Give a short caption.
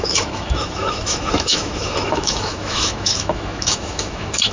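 Two people chewing pork humba and rice close to the microphone, eating by hand: scattered wet mouth clicks and lip smacks.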